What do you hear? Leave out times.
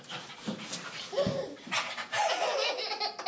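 Baby laughing in repeated bursts.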